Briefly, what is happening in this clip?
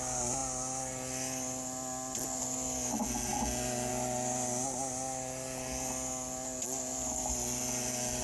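Two-stage snowblower's small gas engine running steadily, its pitch wavering slightly, with a few light clicks and knocks.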